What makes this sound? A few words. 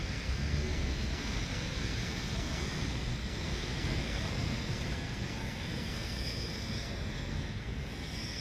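wind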